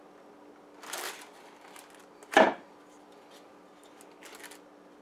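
A metal bundt pan and a glass plate being flipped over together. There is a rustle, then one sharp knock about two and a half seconds in as they come down on the counter, followed by light scraping and tapping as the pan is handled.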